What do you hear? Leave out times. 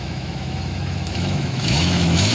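Jeep Cherokee XJ's engine revving in repeated surges as it crawls over rocks and mud, the pitch climbing and dropping several times, with tyres scrabbling and scraping at each surge.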